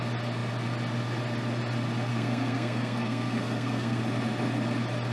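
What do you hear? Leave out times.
Metal lathe running with a tool-steel shaft spinning in the chuck: a steady machine hum from the motor and gearing.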